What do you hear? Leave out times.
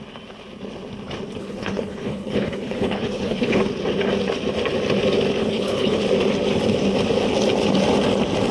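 Audi Q7 SUV driving over a dirt and gravel track, its engine running under the crackle of stones under the tyres.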